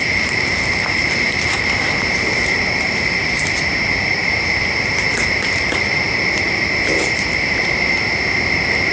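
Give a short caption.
Steady night chorus of crickets, a constant high chirring in two even bands.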